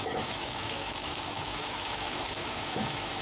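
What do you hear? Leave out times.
Puffball mushrooms sizzling in melted butter in a frying pan, with a metal fork scraping and knocking against the pan as they are stirred.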